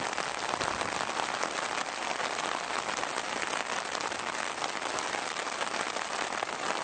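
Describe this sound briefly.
Steady rain falling, a dense even patter.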